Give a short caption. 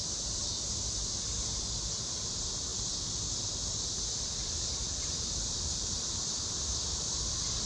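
Steady, high-pitched chorus of insects in the riverside trees.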